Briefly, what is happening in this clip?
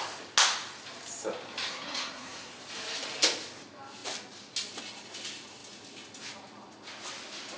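Knocks and clatter of a dough plate being handled and loaded into a bakery dough divider-rounder.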